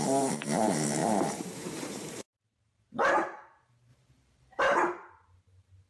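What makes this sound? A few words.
dog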